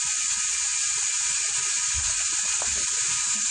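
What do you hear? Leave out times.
Electric motors and plastic gearing of a Lego Technic RC crane running steadily, a thin whine over a hiss, as the boom telescopes out.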